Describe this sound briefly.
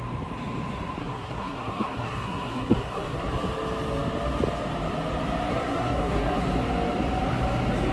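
Sydney Trains Waratah (A set) double-deck electric train pulling out of an underground platform. Its traction motors whine, rising slowly in pitch and getting louder as it gathers speed, over a low rumble.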